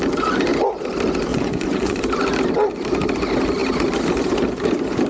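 Radio-controlled car's electric motor and drivetrain whirring steadily at close range as the car drives over rough dirt.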